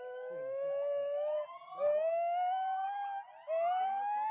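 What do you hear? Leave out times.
Male white-cheeked gibbon singing: a series of rising whoops.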